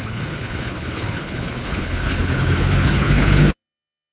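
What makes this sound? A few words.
car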